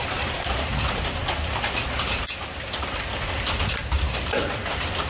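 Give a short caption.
Scattered clicks and small metallic knocks of hands and pliers working hose clamps and fuel-line fittings back onto a mower engine, over a steady background hiss.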